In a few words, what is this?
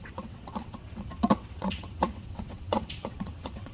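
bowl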